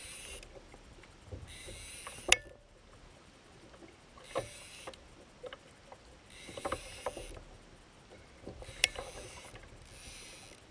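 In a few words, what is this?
water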